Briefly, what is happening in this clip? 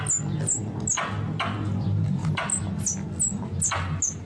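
A Cape ground squirrel chewing food held in its forepaws.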